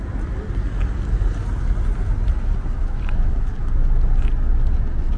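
Outdoor ambience: a steady low rumble that grows louder about halfway through, with a few faint light ticks.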